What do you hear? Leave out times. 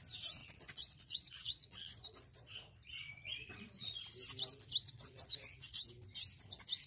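Caged kolibri wulung sunbird singing.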